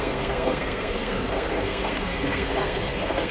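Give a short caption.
Water gushing steadily into a top-loading washing machine's drum from its inlet as the machine fills, driven by the newly fitted control board.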